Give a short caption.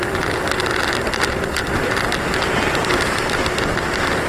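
Steady wind and road noise on a bicycle-mounted camera riding a paved road, with many small rattles.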